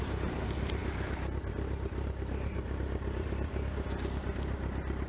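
Steady low engine and road rumble of a motor vehicle travelling at speed, with a hiss of wind over it.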